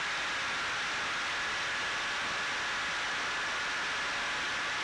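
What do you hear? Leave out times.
Electric motor and propeller of a Caipirinha 2 fixed-wing FPV drone in cruising flight, picked up by its onboard camera: a steady whine over a constant rush of wind.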